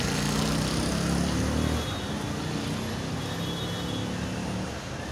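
Engine of a nearby motor vehicle running, loudest for the first two seconds and then fainter, over a steady hiss.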